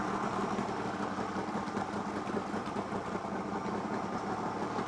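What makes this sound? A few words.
outboard motor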